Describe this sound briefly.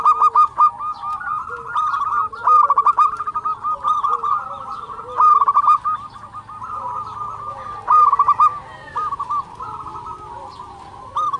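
Zebra dove (perkutut) singing: repeated phrases of rapid, pulsed cooing notes.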